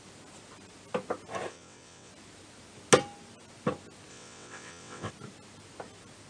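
Hand tools and metal engine parts knocking and clinking on a scooter's transmission: a few light clicks, then a sharp metallic clank with a short ring about three seconds in, another knock a moment later, and faint ticks.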